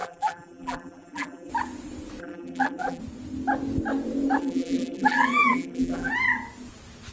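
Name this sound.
kitten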